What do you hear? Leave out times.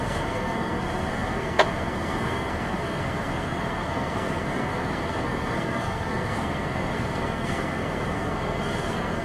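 Fire engine's engine running steadily, heard from inside the cab.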